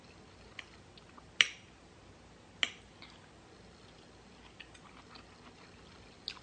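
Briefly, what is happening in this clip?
A metal fork clicking against a plate several times as food is picked up.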